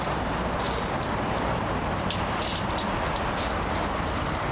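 Self-propelled crop sprayer's engine idling steadily, a low even hum with a few short high clicks over it.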